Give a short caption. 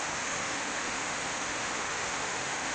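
Steady heavy rain falling on garden plants and foliage: an even, unbroken hiss.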